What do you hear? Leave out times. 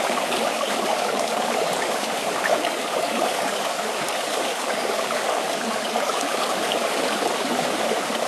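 Stream water running steadily, an unbroken rush of flowing water.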